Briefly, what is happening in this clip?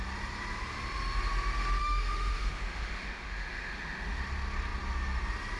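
Go-kart's motor heard onboard, its pitch climbing and dropping over and over as the kart accelerates and slows through the corners, over a heavy low wind rumble on the camera microphone.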